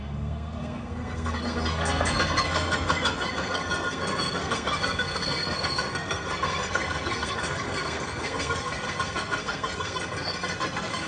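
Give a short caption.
Hyundai R360LC-7A crawler excavator working.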